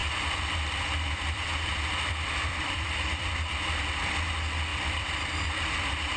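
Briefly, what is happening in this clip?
Motorcycle cruising at steady highway speed from a bike-mounted camera: loud, constant wind rushing over the microphone with the engine's drone underneath, no gear changes or revving.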